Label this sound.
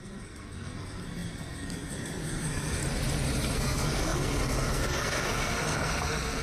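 truck engine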